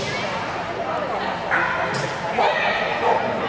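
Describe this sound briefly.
A dog barking and yipping at intervals as it runs an agility course, over a steady background of echoing voices in a large indoor arena.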